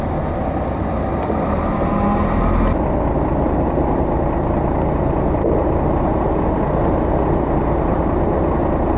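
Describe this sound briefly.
Cars and trucks, among them a pickup with a snowplow blade, driving slowly along a slushy, snow-covered street: engines running and tyres hissing through slush.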